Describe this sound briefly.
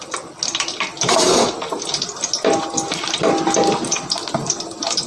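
Cashews frying in ghee in a metal pot, a soft sizzle under the clicks and scrapes of a wooden spoon stirring against the pot.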